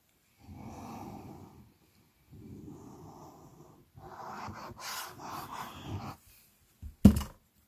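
Plastic bottle of liquid glue being squeezed in three noisy stretches of a second or two each, as glue is drawn out along cardstock. A single loud knock follows near the end.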